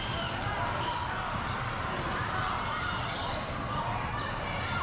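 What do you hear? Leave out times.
Basketball game sound: a ball being dribbled on a wooden court, sneakers squeaking in short high bursts, and players and spectators talking and calling out throughout.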